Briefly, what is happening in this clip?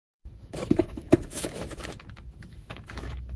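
Cardboard packaging and a plastic accessories bag rustling and crinkling as they are handled, with sharp taps and knocks of the cardboard.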